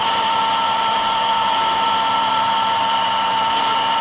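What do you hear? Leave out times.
Automatic double-sided lock-shell drilling machine running: a steady hum and whine from its electric drill motors.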